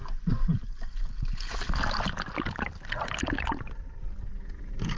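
Water splashing and gurgling in irregular bursts, busiest between about two and four seconds in.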